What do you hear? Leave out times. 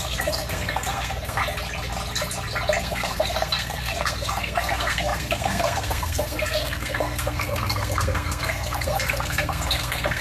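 Water splashing and trickling steadily, an even hiss peppered with fine ticks.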